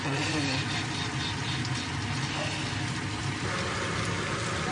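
Churro dough deep-frying in hot oil in a cast-iron skillet: a steady sizzle and bubbling. There is a short vocal sound right at the start.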